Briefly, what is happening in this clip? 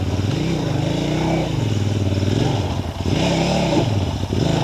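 Motorcycle engine running steadily at low speed.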